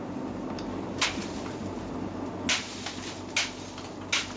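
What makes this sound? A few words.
ice chipping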